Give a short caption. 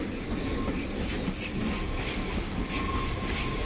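Railway carriage wheels running on the track, heard from the carriage window: a steady rumble with irregular clickety-clack of wheels over rail joints.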